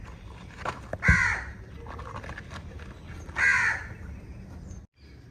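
Two harsh bird calls about two seconds apart, each lasting under half a second, with a few light sharp taps just before the first.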